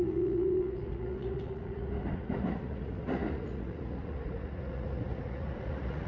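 Keikyu 1000 series EMU heard from inside the car: the Toyo IGBT-VVVF inverter traction motors whine in one tone that rises steadily in pitch as the train accelerates, over the low rumble of wheels on rail. Two sharp knocks come near the middle.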